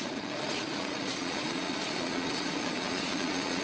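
A steady mechanical running noise with one low, even hum through it, like a motor or engine running close by.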